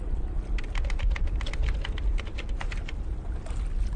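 Water lapping over a steady low rumble. A quick run of sharp clicks, about twenty in two seconds, starts about a second in.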